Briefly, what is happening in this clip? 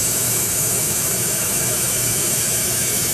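Gas torch flame hissing steadily while heating a seized bolt red hot so it can be worked loose.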